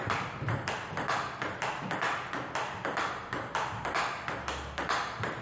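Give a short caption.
Table tennis rally.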